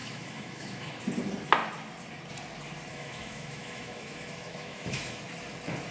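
Chopsticks clicking against a ceramic plate as a marinated chicken drumstick is set down in flour, a few light clicks about one and a half seconds in, then two fainter knocks near the end, over a steady background hiss.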